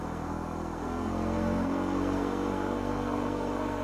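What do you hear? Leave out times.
1993 Suzuki DR350's single-cylinder four-stroke engine idling.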